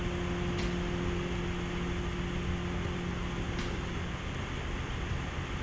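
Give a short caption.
Helicopter running in flight, heard from on board as a loud, steady engine and rotor noise.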